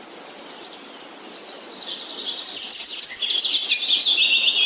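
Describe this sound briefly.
European robin singing.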